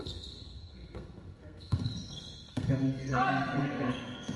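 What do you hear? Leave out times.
Basketball being dribbled and bounced on an indoor court floor, irregular sharp thuds throughout, echoing in a large sports hall, with players shouting in the background.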